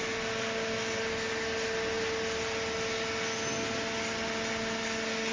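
Hydraulic cardboard baler's electric motor and pump running steadily: a constant hum with a whine over an even rushing noise.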